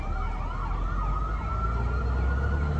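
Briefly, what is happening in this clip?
Emergency vehicle siren heard from inside a semi-truck cab.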